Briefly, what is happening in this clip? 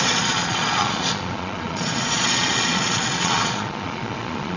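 Wood lathe running while a hand-held turning tool cuts the small spinning spindle of a wooden bell ornament.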